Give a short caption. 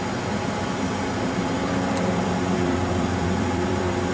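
Steady low mechanical hum over a background hiss.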